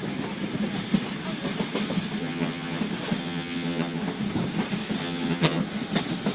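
Steam-hauled train running, heard from the open car right behind the tender: steady rumble of wheels on the rails under a constant hiss of steam, with a few sharp clicks about five and a half seconds in.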